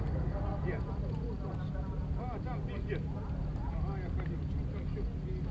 Amur river bank, Khabarovsk, Khabarovskiy kray, Russland - Fishermen talking and port rumbling at the river bank of Amur
Fishermen, port, river, pedestrians. Listened to from promenade at the beach. Binaural recording with Tascam DR-07 and Soundman OKM Klassik II.
Khabarovsk, Khabarovskiy kray, Russia, 2 November 2015